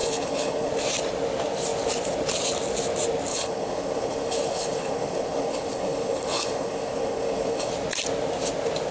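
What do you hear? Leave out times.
Paper sticker labels being handled and flipped: scattered short crinkles and paper snaps.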